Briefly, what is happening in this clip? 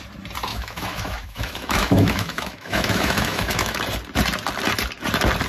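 Kraft paper bag rustling and crinkling as it is handled and opened.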